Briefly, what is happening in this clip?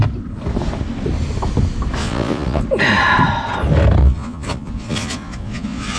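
Plastic tackle boxes being handled: a string of separate knocks and clicks as lids are worked and the boxes are set down and moved about on a plastic boat bench.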